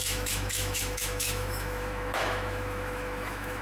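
Salt being put on snapper in quick, rhythmic scratchy strokes, about four a second, that stop about one and a half seconds in. A single sharp knock follows a little after two seconds.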